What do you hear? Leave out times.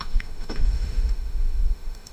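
A handful of scattered, sharp computer mouse and keyboard clicks.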